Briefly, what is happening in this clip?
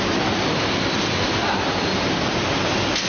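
Steady noise of factory machinery running.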